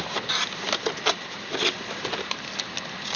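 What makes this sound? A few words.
cardboard box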